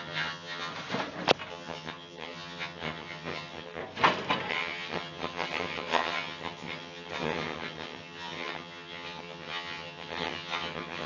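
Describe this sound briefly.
Steam roller on the move, its steam engine running with many irregular knocks and clanks from the engine and the iron wheels and rollers on the road.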